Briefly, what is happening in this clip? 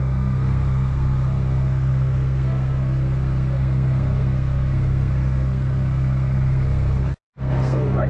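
Engine of a small local passenger ferry running under way, a loud, steady low drone with an even hum.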